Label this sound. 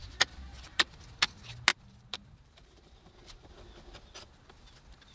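miter saw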